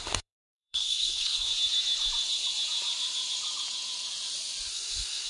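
Insects trilling steadily in one high, even band, strongest for the first couple of seconds and then easing a little. The sound drops out completely for about half a second near the start.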